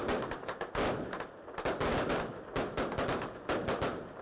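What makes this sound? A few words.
bangs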